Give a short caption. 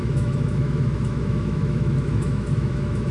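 Steady low rumble with a constant hum underneath, which the speaker puts down to water running next door.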